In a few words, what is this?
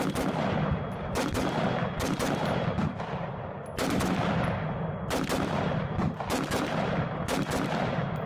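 rifle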